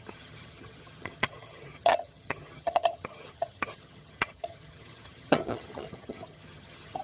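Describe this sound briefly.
Chopped garlic sizzling in oil in a metal camping pot on a canister gas stove. A sharp clink as the pot is set down.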